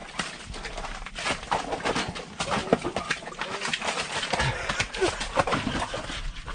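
A freshly landed pike flopping on the wet ice floor: a quick, irregular run of wet slaps and knocks.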